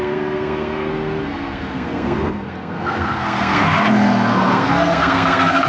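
Sports car engine running fast, then tires squealing and skidding as the car slides through a turn, loudest in the second half.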